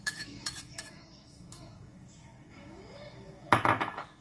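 A metal spoon clinking and scraping against a ceramic bowl as crushed mango is scraped out into a frying pan: a quick series of clinks in the first second and a half, then a louder clatter of dishware about four seconds in.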